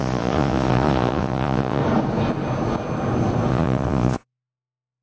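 Rolls-Royce Trent 700 turbofans of an Airbus A330-243 at takeoff thrust as the airliner climbs away, a loud steady jet roar heard from the ground. It cuts off suddenly about four seconds in.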